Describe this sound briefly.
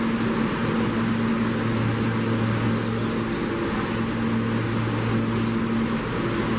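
A steady, loud mechanical drone: a strong low hum with a few steady tones above it that drop in and out.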